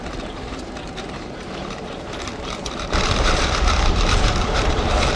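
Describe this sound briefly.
Wind buffeting the microphone and the road bike's new 700x28 tyres rolling on asphalt while it is ridden, as a heavy low rumble over a steady rushing hiss.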